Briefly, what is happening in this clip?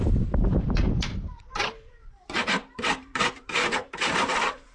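Metal pan being scraped by hand.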